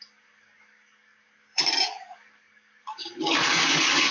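Old electric sewing machine as it jams up on the seam. There is a sharp mechanical clank about two seconds in, then the machine runs in a short burst of about a second near the end and stops.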